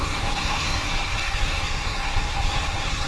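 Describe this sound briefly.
Motorcycle on the move at a steady pace: the engine is running and wind rumbles on the microphone, with a steady thin whine over the top.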